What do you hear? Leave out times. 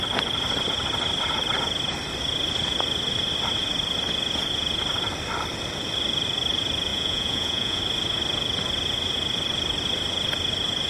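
Night chorus of crickets trilling.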